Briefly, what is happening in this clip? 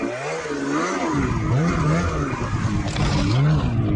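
Snowmobile engine being ridden hard, revving up and down over and over, its pitch rising and falling with the throttle.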